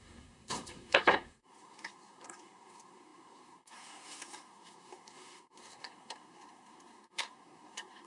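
Clunks of a camera being handled and set down, loudest about a second in. Then light clicks and knocks of hands working on a rear-projection TV cabinet and its perforated back panel, which break off abruptly several times.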